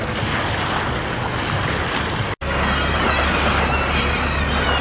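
Wind on the microphone and sea noise over a boat engine's steady low drone. The sound cuts out abruptly about halfway through, then resumes with the engine drone louder and steadier.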